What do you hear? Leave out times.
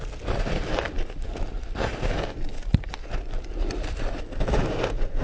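Chunks of matcha-powdered ice being bitten and chewed close to the microphone.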